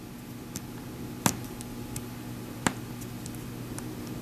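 Light handling clicks as fingers press a small ball of polymer clay into a half-dome on a hard, smooth work surface: two sharp clicks about a second and a half apart, with fainter ticks between. A steady low hum runs underneath.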